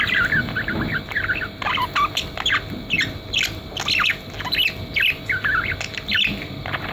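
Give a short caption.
Budgerigars chattering.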